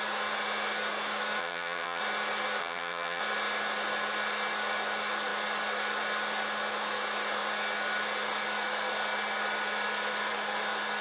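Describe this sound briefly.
Modified West Bend Poppery hot-air popcorn popper roasting coffee: its fan blows hot air up through the chamber with a steady rushing sound over a steady low motor hum.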